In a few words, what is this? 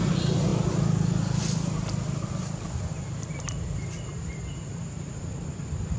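vehicle engine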